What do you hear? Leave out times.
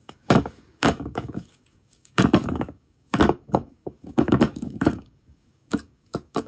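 Handmade toy bug figures being knocked together and bumped on a tabletop: irregular clusters of dull thunks and quick taps, with short pauses between the bouts.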